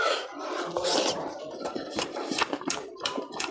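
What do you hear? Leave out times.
Fingers mixing rice with fish curry on a plate, a wet rubbing and squishing.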